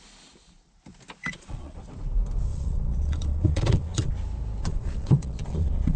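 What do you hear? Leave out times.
A few clicks and knocks over near quiet.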